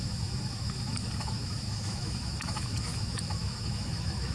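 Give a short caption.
Steady high-pitched insect chorus over a low outdoor rumble.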